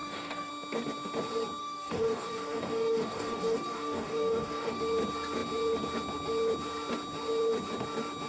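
Canon MP470 inkjet all-in-one printer running a copy job: a steady motor whine with a regular whirring pulse about every three-quarters of a second, which starts about half a second in and grows louder a little later.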